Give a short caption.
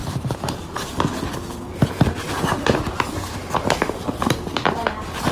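Paper being folded and creased by hand: crinkling and rustling with many short, sharp crackles as the folds are pressed flat.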